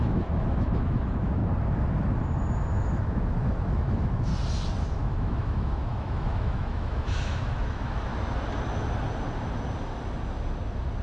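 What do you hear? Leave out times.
Road and traffic noise from a moving car in city traffic: a steady rumble of tyres and engines.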